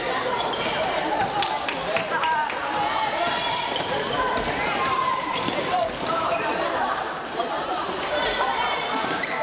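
Basketball game in a gym: a ball bouncing on the hardwood court and players' feet moving, under steady indistinct shouting and chatter from players and spectators.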